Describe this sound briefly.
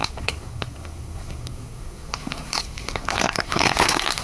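Plastic snack bag of Party krong krang crinkling as it is handled and turned.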